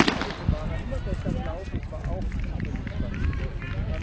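A starting pistol fires once, a sharp crack just after the start, sending off a women's 1000 m race; voices carry on around it.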